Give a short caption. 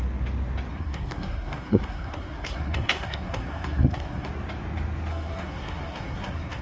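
Maspion F-160S four-blade electric stand fan running with a steady motor hum and light ticking, which the owner ties to its oscillation no longer working.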